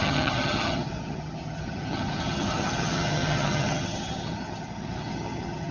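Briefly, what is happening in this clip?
Off-road 4x4 vehicle driving over rough ground, its engine note wavering up and down under steady road noise.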